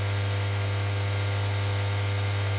Close up recording of a humming electrical substation transformer box. Recorded with ZOOM H5.
Kauno rajono savivaldybė, Kauno apskritis, Lietuva